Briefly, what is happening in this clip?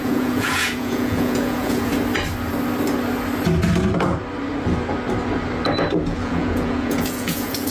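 Kitchen work sounds over a steady low hum.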